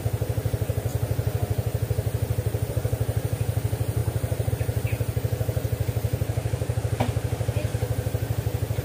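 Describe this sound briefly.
A small engine running steadily at idle: an even, rapid low throb that does not change, with a faint steady high hum above it.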